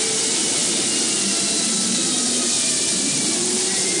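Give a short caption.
Loud, steady static-like hiss, with faint wavering tones underneath it.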